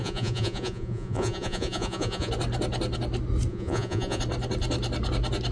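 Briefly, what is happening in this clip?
A coin scraping the coating off a scratch-off lottery ticket: faint, continuous rapid scratching with a few sharper clicks.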